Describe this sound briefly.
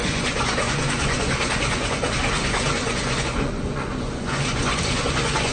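Steady low rumble and hum of a running laundry machine, overlaid with light handling clicks as small bottles of hair dye are moved about.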